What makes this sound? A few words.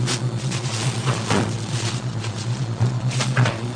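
plastic sheet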